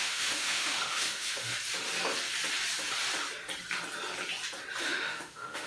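Shower water spraying with a steady hiss that thins out about three and a half seconds in.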